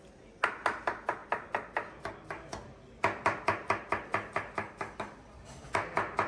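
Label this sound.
knife chopping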